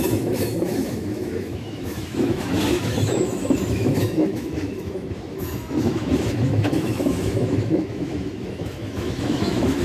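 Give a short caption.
Trenord push-pull regional train running past at close range: a heavy rumble of coaches on the rails, with wheels clattering over rail joints and pointwork in a pulsing rhythm.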